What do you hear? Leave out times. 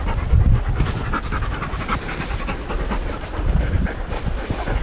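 A dog panting rapidly, with a low rumble underneath.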